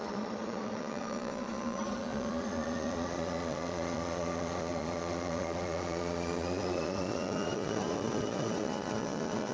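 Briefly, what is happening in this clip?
Bombardier CRJ200's rear-mounted turbofan engines heard from inside the cabin.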